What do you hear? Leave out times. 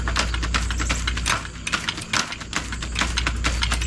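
Paint roller on an extension pole rolling paint onto rough T1-11 plywood siding, giving a quick, irregular run of sticky clicks and crackles, over a low rumble that swells and fades.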